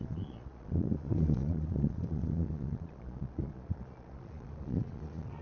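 Wind buffeting the microphone, an uneven low rumble, with a few faint knocks and rustles as the phone brushes the jacket fabric.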